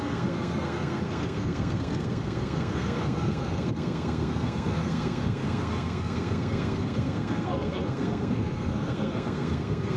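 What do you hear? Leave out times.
Motor vehicle running steadily along a road, its engine and road noise close to the microphone.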